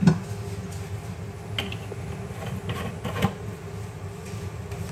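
A steady low hum from the kitchen with a few light clicks and taps, two near the start and a few more around two to three and a half seconds in.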